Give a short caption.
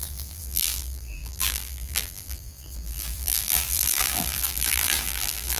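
Leaves, vines and twigs rustling and crackling as someone pushes through dense undergrowth: an irregular run of sharp snaps and swishes, some much louder than others.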